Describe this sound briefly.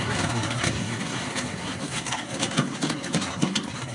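Ice vending machine dispensing loose ice cubes nonstop: a steady motor hum under continuous clattering of cubes dropping into the metal chute.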